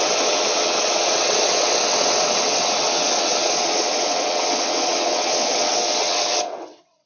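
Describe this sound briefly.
Pressure washer running steadily, its motor whine mixed with the hiss of water spraying onto the fins of an air conditioner's outdoor unit to wash out the dirt.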